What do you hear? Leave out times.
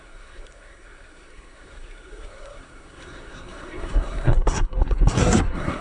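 SDC Windstorm steel roller coaster in motion: wind rushing over the microphone and the car's wheels rumbling on the track.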